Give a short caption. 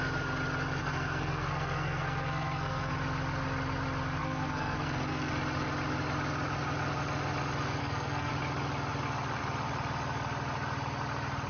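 BMW Z3's inline-six engine idling steadily with the bonnet open.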